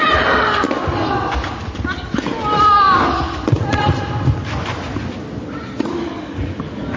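Tennis rally: racket strikes on the ball about once a second, several shots met with loud, pitched grunts from the players. Applause swells near the end as the point is won.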